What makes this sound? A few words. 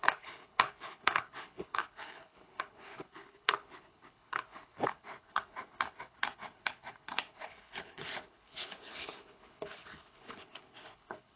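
scissors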